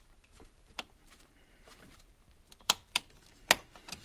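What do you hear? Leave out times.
Hand tools and metal parts clinking and knocking irregularly during work on the engine.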